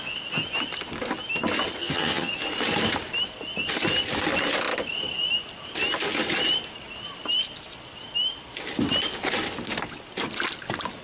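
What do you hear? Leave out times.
Rustling and knocking from fish and tackle being handled.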